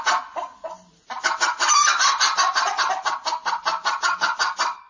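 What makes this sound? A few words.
chicken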